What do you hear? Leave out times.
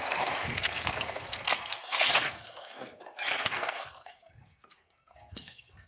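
Shovel scraping into wet river gravel.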